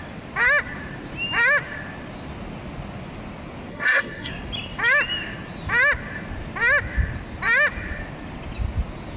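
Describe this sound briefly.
A pair of paradise shelducks calling on the river.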